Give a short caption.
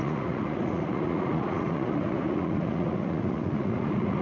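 Boeing 747-400's four Pratt & Whitney PW4056 turbofans at takeoff thrust during the takeoff roll.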